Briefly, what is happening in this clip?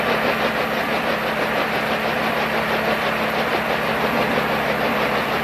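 Bell H-13 Sioux (Bell 47) helicopter's piston engine and main rotor running with a steady drone, heard close to the open bubble cockpit.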